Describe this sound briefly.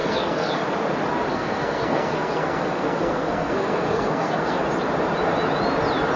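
Distant airliner on final approach, its jet engines a steady rush that grows slowly louder as it nears. Birds chirp over it.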